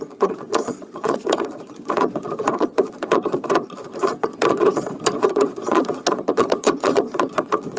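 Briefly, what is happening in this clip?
Dense crackling, clicking and scraping from a threaded joint on an old metal sewer pipe being worked loose with a 14-inch pipe wrench, mixed with crinkling of the plastic vapor-barrier sheeting underneath.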